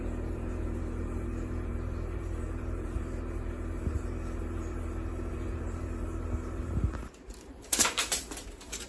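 A steady low electrical hum that cuts off about three-quarters of the way in, followed shortly by a quick run of sharp clicks.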